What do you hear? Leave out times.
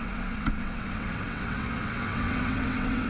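ATV engine running steadily while riding a gravel road, with scattered sharp ticks over it.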